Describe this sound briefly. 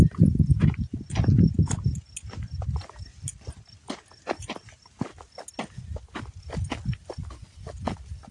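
Walking footsteps on a dry, cracked dirt track, with steady small clicks and crunches throughout, and bouts of low rumble on the microphone now and then.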